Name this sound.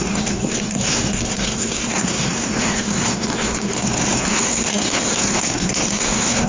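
plastic bag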